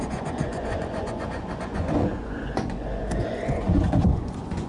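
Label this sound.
pencil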